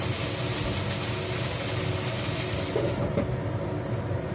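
Bell peppers and dried radish sizzling in a frying pan over a gas flame, over a steady low hum. About three seconds in, a lid clicks onto the pan and the sizzle turns muffled.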